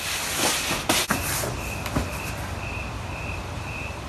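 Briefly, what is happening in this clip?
A shot man collapsing to the floor.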